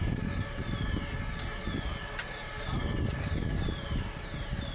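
Building fire alarm sounders going off, a high falling tone repeating about twice a second, over a low rumble. The alarm system was set off by powder from an emptied dry-powder fire extinguisher.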